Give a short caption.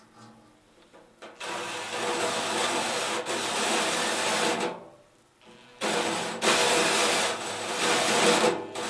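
Cordless drill cutting a large hole through a sheet-steel enclosure with a hole saw, giving a harsh grinding metal-cutting sound.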